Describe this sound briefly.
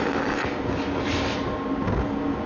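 Shielded metal arc (stick) welding with a 1/8-inch 7018 electrode, the arc crackling steadily as a tack weld is laid.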